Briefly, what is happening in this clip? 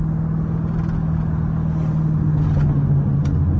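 Straight-piped, catless-header C7 Corvette Grand Sport's 6.2-litre V8 exhaust rumbling steadily at low city-driving revs, heard loud from the open-roof cabin.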